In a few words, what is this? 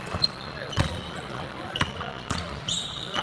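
basketball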